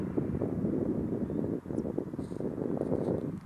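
Wind buffeting the phone's microphone: a gusty, fluttering rumble that drops out briefly about halfway through.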